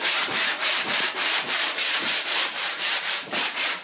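Hand sanding: sandpaper on a hand-held sanding pad rubbed back and forth over a painted wooden desk, a rhythmic scratching hiss at about four strokes a second that stops shortly before the end.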